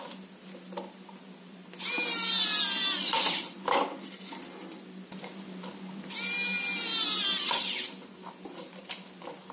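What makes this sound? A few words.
electric screwdriver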